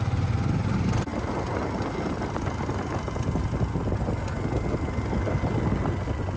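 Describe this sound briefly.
Motorcycle tricycle riding through traffic.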